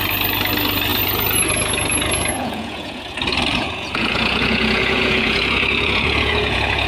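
Tractor engine running steadily while pulling a tine cultivator and levelling plank through the soil. It dips briefly quieter about three seconds in, then picks up again.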